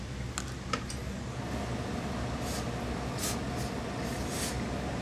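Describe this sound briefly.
Satin suit lining rustling in short bursts as it is handled and smoothed by hand.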